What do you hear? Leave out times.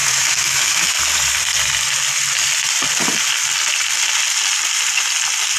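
Pollock pieces frying in oil in a stone-coated grill pan, freshly turned over: a steady sizzle with occasional faint crackles.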